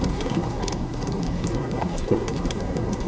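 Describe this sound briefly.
Cab interior of a 2002 GMC Sonoma ZR2 with its 4.3-litre V6 running steadily at low speed on a rough dirt trail. Frequent, irregular sharp knocks and rattles come from the truck bouncing over ruts and potholes.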